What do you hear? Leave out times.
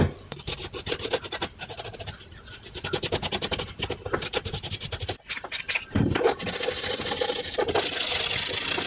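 Toothbrush scrubbing a cordless phone handset's circuit board, the bristles rasping back and forth in quick strokes as grime is cleaned off the board.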